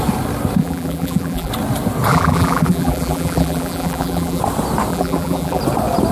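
A horse's hooves thudding on a sand arena at a canter, an irregular run of dull beats, with a short louder burst of noise about two seconds in.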